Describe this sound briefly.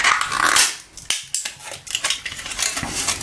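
Plastic laptop battery case being pried apart with a screwdriver and handled: irregular clicks, snaps and scraping of hard plastic.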